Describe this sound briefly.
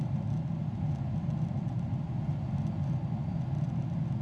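Steady low engine rumble, loud and unchanging, with no revving or separate events.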